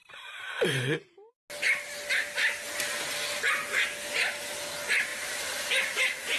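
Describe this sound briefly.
Small dog, a Pomeranian, yapping.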